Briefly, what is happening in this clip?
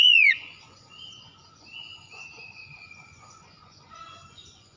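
Oriental magpie-robin singing.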